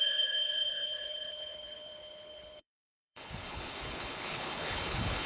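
A single struck bell-like chime rings out and fades slowly over about three seconds, then cuts off. After a brief silence comes a steady outdoor hiss with low rumbles.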